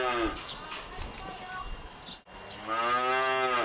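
Cattle mooing: two long moos, one at the start and one about three seconds in, each falling in pitch as it ends.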